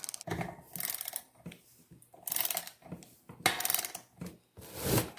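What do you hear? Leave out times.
Socket ratchet clicking in short, irregular bursts as the handle is swung back and forth, snugging down the cover bolts on a Briggs & Stratton engine one after another, with light clinks of the tool on the metal.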